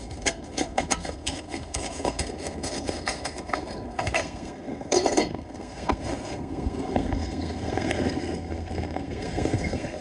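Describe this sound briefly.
Small metal camp stove parts clinking and knocking as they are handled and fitted together with gloved hands, in scattered sharp taps.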